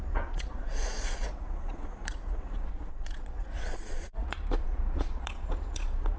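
Biting grilled meat off a bamboo skewer and chewing it, with many short wet mouth clicks and smacks over a steady low hum.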